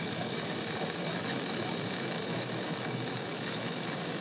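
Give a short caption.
Welding arc at the torch of an ABB GoFa CRB 15000 collaborative robot, running as a steady hiss while it lays a weld.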